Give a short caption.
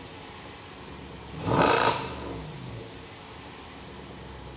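2020 Range Rover Sport Supercharged engine, running Velos Stage 2 tune software, flaring up just after starting, settling to idle.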